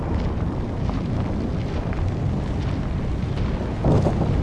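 Deep, steady rumble of a high-rise tower collapsing in an implosion demolition, with a louder surge about three and a half seconds in.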